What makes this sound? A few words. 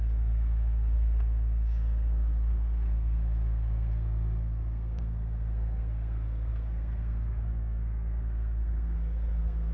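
excavator engine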